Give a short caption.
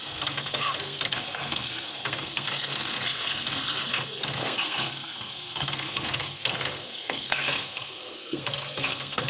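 Masala frying and sizzling in an aluminium pot while a steel ladle stirs it, with frequent scrapes and clinks of the ladle against the pot.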